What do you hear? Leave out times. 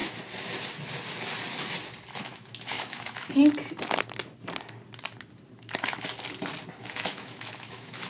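Crinkling of a plastic retail bag of Rainbow Loom rubber bands being handled and turned over close to the microphone, in irregular rustling spells.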